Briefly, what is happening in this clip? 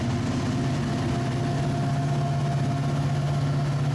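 Union Pacific freight train passing: hopper cars roll by with steady wheel-on-rail noise.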